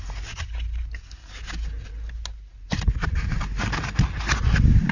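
Hands rubbing and scraping along a plastic interior trim cover and the carpet beneath it, with small clicks and one sharp click about four seconds in.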